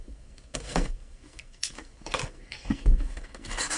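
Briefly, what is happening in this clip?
Taped cardboard shipping case being opened: packing tape tearing off in several long rips, with cardboard flaps and boxes knocking and scraping as they are handled.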